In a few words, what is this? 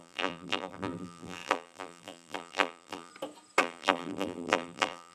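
hammer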